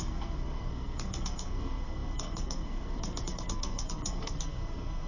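Quick light clicks in irregular runs, some close together and some spaced out, over a faint steady hum.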